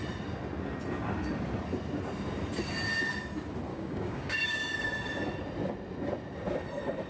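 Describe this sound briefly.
Freight train of tank cars and covered hoppers rolling past close by: a steady rumble of steel wheels on rail, with high metallic wheel squeal coming and going several times.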